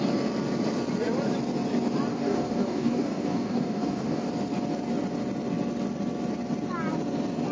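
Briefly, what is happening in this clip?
Airliner cabin noise in flight, heard from a window seat: the jet engines and airflow make a steady, even hum with faint tones over it as the aircraft climbs.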